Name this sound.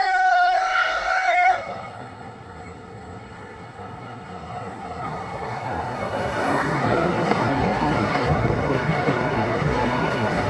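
freight train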